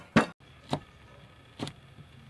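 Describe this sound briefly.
Wooden pestle pounding in a large wooden mortar, crushing garlic, lemongrass and chilies.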